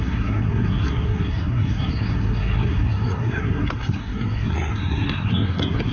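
A single sharp crack about three and a half seconds in, a baseball bat hitting a ball to the infielder, followed at once by a lighter knock and another knock near the end, over a steady low rumble.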